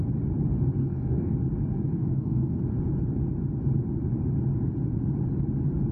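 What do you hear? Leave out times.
Steady roar of an airliner's jet engines and rushing air heard inside the passenger cabin during the descent, with a constant low hum beneath it.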